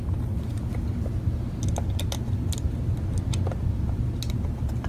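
Scattered small clicks and taps of a screwdriver and small metal parts as screws are driven to fit a new fuel gauge into a 1969 VW Beetle speedometer. The clicks come mostly from about two seconds in, over a steady low hum.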